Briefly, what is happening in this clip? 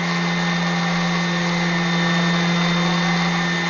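E-flite Carbon-Z Cessna 150 RC plane in flight, its brushless electric motor and propeller giving a steady whine.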